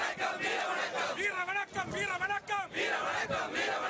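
Crowd of marchers shouting slogans in a rhythmic chant, the same short phrase repeating over and over.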